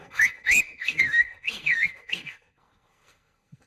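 A man whistling a short run of high, swooping notes, with a few sharp clicks among them, stopping about two and a half seconds in.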